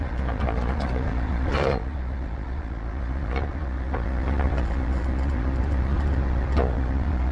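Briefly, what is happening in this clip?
Diesel engine of a Wirtgen W1900 cold milling machine running steadily, with a few sharp metallic knocks from the machine.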